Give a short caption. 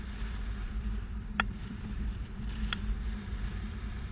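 A 2020 Infiniti QX80 driving slowly through slalom turns, heard from a camera on its hitch-mounted bike rack: a steady low rumble of engine and road noise.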